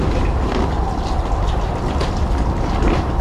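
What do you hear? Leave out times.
Nutrient solution poured from a plastic jug into fabric potato grow bags: a steady trickle of liquid.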